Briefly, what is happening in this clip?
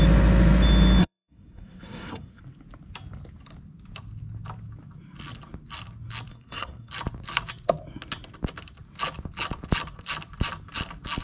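Yanmar mini excavator's diesel engine running steadily.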